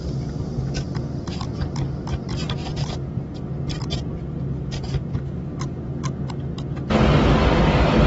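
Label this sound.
keyboard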